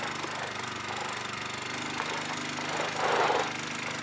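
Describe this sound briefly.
ATV (four-wheeler) engine running steadily at low revs.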